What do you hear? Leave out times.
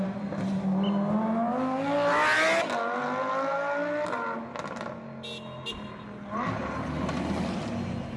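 Supercar engines revving hard and accelerating past, their notes climbing through the gears several times.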